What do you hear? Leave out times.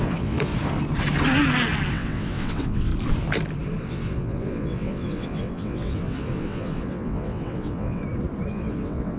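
Water and hull sounds from a fishing kayak: a few sharp clicks early, a quiet stretch with faint high chirps.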